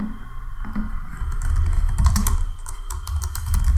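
Typing on a computer keyboard: a quick run of keystrokes, densest in the middle, over a low steady hum.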